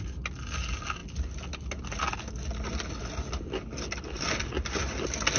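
Close-up crunching and chewing of a fried chicken leg's crispy breaded skin: an irregular run of crackly crunches.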